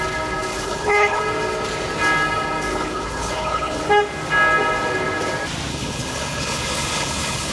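Tram wheels squealing on the rails as a tram passes: several high, steady squeal tones that break off and change pitch every second or so, with a sharp click about four seconds in. The squeal stops about five and a half seconds in, giving way to the steady rumble of another tram approaching.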